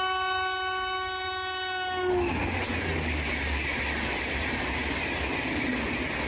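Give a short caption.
Shatabdi Express train's horn sounding in two long chords.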